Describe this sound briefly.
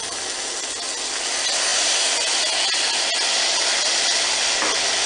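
Onions, tomato and green chillies frying in oil in an aluminium kadai.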